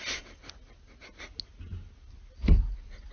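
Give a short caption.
Breathy, panting laughter from a person filming.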